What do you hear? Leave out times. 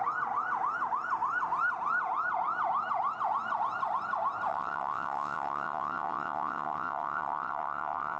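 Fire engine siren sounding continuously in a fast yelp.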